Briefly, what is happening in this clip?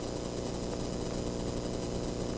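Clatter, clicks and rustling of harness and gear in a race car's cockpit as the driver unbuckles and climbs out.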